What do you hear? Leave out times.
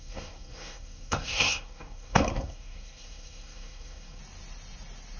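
A radish paratha frying in mustard oil on a tawa, the oil sizzling steadily, with a metal spatula scraping and knocking against the pan several times as it presses and turns the paratha.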